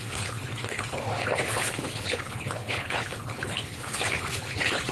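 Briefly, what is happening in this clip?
Shallow water trickling and splashing irregularly, with many small splashes among frogs in a shallow tank.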